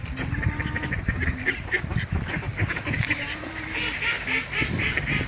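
A flock of mallard ducks quacking and chattering, with a dense run of calls from about three to four and a half seconds in.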